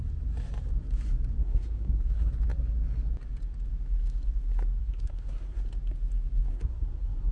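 Light rustles and small clicks of a takeout container and its paper liner being handled and a soft steamed bun being torn open, dying away about six and a half seconds in. Underneath is a steady low rumble inside a car.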